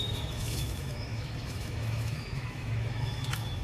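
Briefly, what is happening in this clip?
Soft splashing and squelching as a hand squeezes soaked chirata stems in water in a glass bowl, over a steady low hum.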